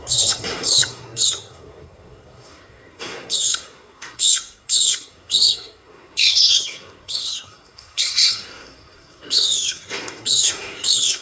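Hand-reared lovebird chick giving short, high-pitched begging calls in quick, irregular bursts as it is spoon-fed formula, excited for food.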